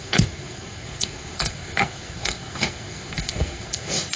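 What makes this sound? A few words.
hatchet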